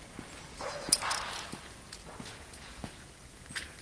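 Footsteps on brick paving, a steady walking pace of roughly one step every two-thirds of a second. A louder scuff or rustle comes about a second in.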